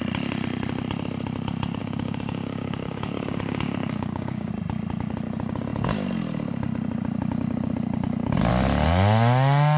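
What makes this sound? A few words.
engine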